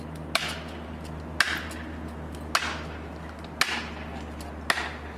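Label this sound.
hammer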